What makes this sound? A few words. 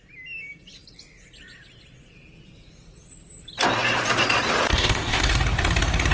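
tractor engine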